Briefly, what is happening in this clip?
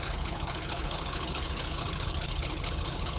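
Diesel locomotive engine running steadily, a constant deep rumble with mechanical noise over it.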